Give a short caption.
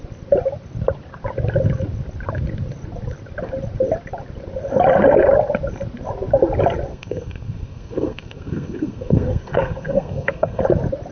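Underwater sound picked up by a camera in a waterproof case held beneath the sea, muffled by the case: an irregular run of gurgling sloshes and small knocks.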